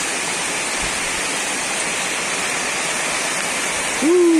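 Heavy rain falling steadily. About four seconds in, a single loud hooting call sounds over the rain, rising and then falling in pitch.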